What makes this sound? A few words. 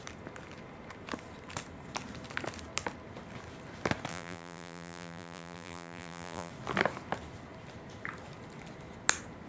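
plastic bag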